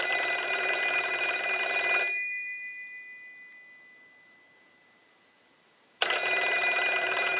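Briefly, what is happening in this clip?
Automatic Electric Monophone rotary dial desk telephone's bells ringing in on a test ring cycle, like an incoming call.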